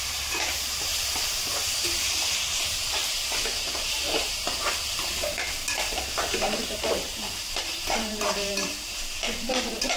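Chopped tomatoes sizzling as they fry in oil with onions in an aluminium pressure cooker, stirred with a metal slotted spoon that scrapes and clicks against the pan. A steady sizzle runs under irregular sharp scrapes and taps of the spoon.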